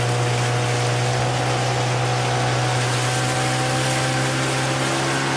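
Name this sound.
motorboat engine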